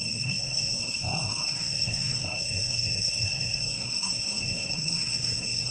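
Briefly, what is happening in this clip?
Steady chorus of insects in the trees: a continuous high-pitched drone that holds several even pitches without a break.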